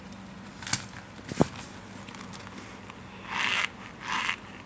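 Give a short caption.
Chunks of cornstarch and tapioca starch being crushed and pressed into powder: a run of soft, irregular crunches.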